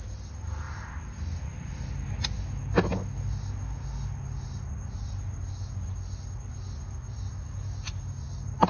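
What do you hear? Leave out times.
A steady high chirring of summer insects fills the garden.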